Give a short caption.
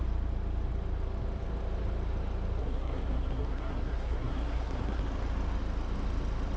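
BMW Z4 being driven: steady engine and road rumble, heaviest in the low end.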